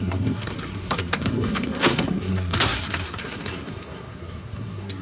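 GEA YDC-3B aluminium ambulance stretcher being pulled out of the ambulance and rolled down its loading ramp: a run of metallic clanks and rattles from the frame, legs and wheels, loudest in the first half, over a steady low rumble.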